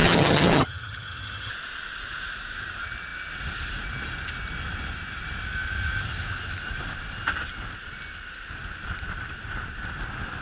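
Heavy wind buffeting the microphone with spray rushing past the deck of an ocean racing yacht under sail, cutting off abruptly about half a second in. A quieter low rush of wind and breaking seas follows, with a faint steady whine above it.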